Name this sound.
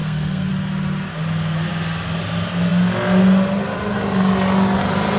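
pickup truck engine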